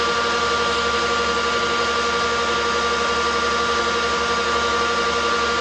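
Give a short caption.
Wood lathe running at a steady speed: an even mechanical hum with a few held tones and no change in pitch or level.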